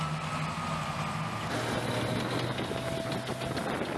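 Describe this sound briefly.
Diesel engines of tracked armored vehicles running steadily.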